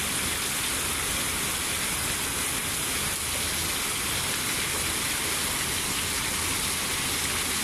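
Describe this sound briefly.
Heavy rain falling steadily on leaves and a wet paved path, with water running off a roof edge.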